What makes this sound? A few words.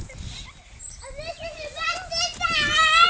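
child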